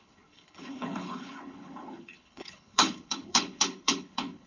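A metal ladle taps sharply against the rim of a metal cooking pot six times in quick succession, about three seconds in. Before the taps there is a softer stretch of noise.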